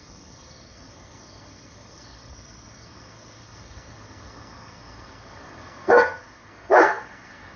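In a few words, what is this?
dog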